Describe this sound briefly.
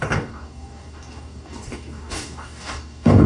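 Glass olive-oil bottle and kitchen items set down on a stone countertop: faint handling sounds.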